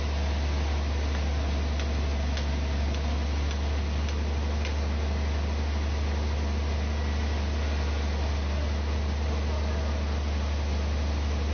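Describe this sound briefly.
Large band sawmill's drive running steadily, a constant low drone with no cutting load on the blade.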